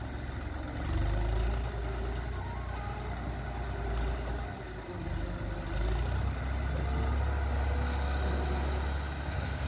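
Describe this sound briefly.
Diesel tractor engine running while it works a front-end loader.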